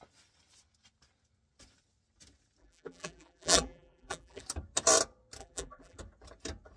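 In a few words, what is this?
parking brake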